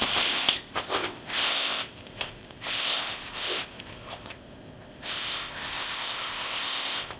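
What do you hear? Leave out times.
Cricut EasyPress heat press slid back and forth over a Teflon sheet on a sweatshirt, pressing iron-on heat transfer vinyl down.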